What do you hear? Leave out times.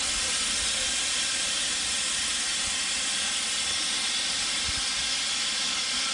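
Narrow-gauge steam locomotive hissing steadily, a continuous rush of escaping steam.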